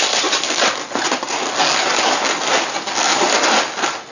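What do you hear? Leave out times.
Inflated 260 latex twisting balloons rubbing against each other and against the hands as they are twisted and a bubble is pushed through: a dense crinkly rustle with small clicks.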